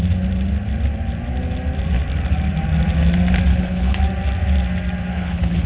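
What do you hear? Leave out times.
Four-cylinder dirt-track race car's engine heard from inside the car.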